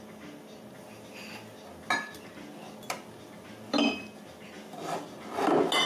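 Glass liquor bottles on a low shelf clinking and knocking together as a baby's hand pushes at them: several separate sharp, ringing clinks, the loudest pair close together near the end.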